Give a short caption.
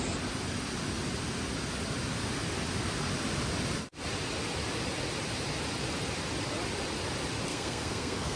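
Steady rushing roar of the Tirathgarh waterfall, a wide many-tiered fall in heavy rainy-season flow.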